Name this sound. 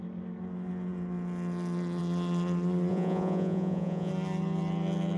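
race car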